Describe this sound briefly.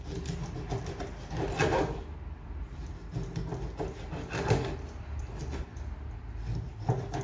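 Knife strokes scraping and cutting across a piece of raw tuna on a plastic cutting board, in groups of repeated strokes.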